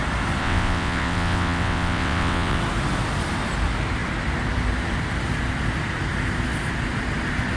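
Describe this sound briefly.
Steady road traffic noise from cars and trucks on a multi-lane road, an even hum of tyres and engines with no single vehicle standing out.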